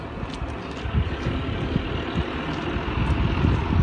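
A distant vehicle engine, such as a tractor working down the street, under wind buffeting the phone microphone in irregular low gusts.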